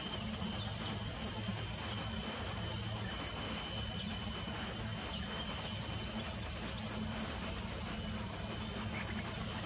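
Steady, high-pitched chorus of insects, unbroken and even in level.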